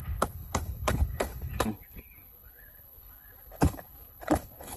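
Small cardboard boxes being knocked and handled. Five quick, sharp taps come in under two seconds over a low wind rumble on the microphone. Then, after a short pause, two louder thuds land about two-thirds of a second apart as a box is set on a larger cardboard carton.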